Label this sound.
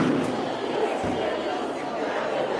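vault landing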